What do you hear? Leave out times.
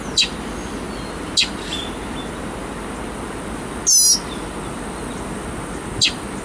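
Northern mockingbird fledgling calling.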